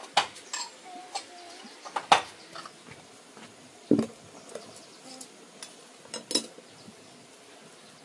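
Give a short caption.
Scattered clinks and knocks of dishes and cooking utensils being handled.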